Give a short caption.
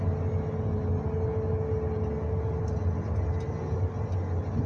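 John Deere 1910G forwarder running steadily under crane work, heard from inside the cab: a low engine rumble with a constant whine on top. A few light knocks come as the grapple handles logs.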